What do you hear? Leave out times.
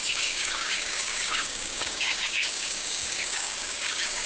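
Pressure washer jet spraying onto a scooter's plastic body panels and a rubber floor mat, a steady hiss of water.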